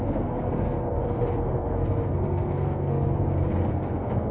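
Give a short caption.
Inside a VDL Citea SLFA 180 articulated city bus: the steady drone of its engine and drivetrain, with small rattles from the cabin.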